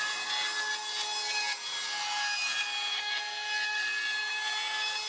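Router spinning a large profile bit in a router table while a wooden board is fed through it, cutting a tambour joint profile: a steady high motor whine over the continuous hiss of the bit cutting wood.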